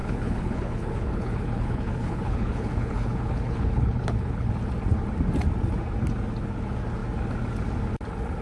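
Steady open-water noise aboard a small rigid-inflatable boat: wind on the microphone and water against the hull, over a low steady rumble, with a couple of faint ticks in the middle.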